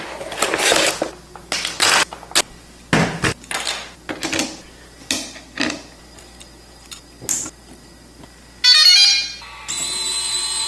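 Handling noises from a DJI Inspire 1 drone being unpacked and assembled: a hard case opened, then a run of sharp clicks and knocks as parts and propellers are fitted. About 8.6 s in, a short loud run of rising beeps as the drone powers up, followed by a steady hum with several tones.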